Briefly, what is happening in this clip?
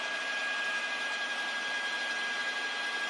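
Universal milling machine (UFM 4) running, its cutter milling a metal block held in a vise as the table feeds.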